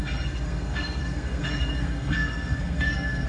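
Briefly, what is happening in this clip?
Union Pacific diesel locomotives passing at a crawl with a deep, steady engine rumble.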